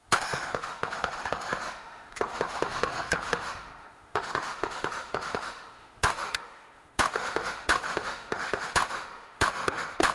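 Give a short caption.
Glock pistol firing rapid pairs and short strings of shots.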